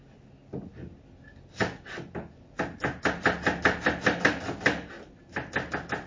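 Cleaver chopping onion on a cutting board: a few single strokes, then quick runs of about five chops a second, with a short pause before the last run.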